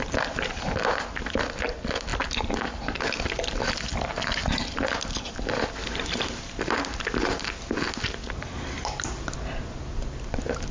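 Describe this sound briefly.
Close-miked eating of octopus: wet chewing, sucking and biting on the tentacles, heard as many sharp, irregular clicks and smacks.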